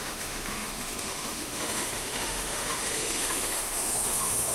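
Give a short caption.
Model electric locomotive running on track, its small motor and wheels whirring and clicking over the rails, with a few sharp clicks along the way. It grows louder as it draws close.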